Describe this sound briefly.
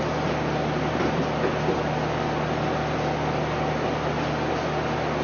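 Scattered knocks and clicks of hands working parts and the plastic sheet against a pickup truck's inner door panel.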